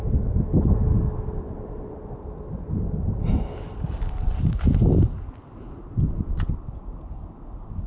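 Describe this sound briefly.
Wind buffeting the microphone in a low rumble.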